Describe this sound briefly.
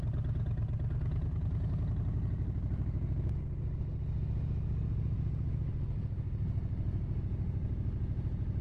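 Stage 1 2020 Harley-Davidson Street Bob's Milwaukee-Eight V-twin running steadily while the motorcycle rides along, its pitch wavering only slightly.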